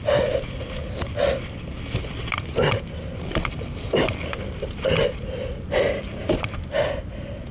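A person crawling on hands and knees over grass: hands thump and brush into the turf, with sharp knocks of a body-worn camera and short puffs of rough breathing about once a second. Near the end, hands slap onto a concrete parking curb.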